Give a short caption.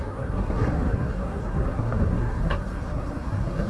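Road and engine noise inside a moving car's cabin.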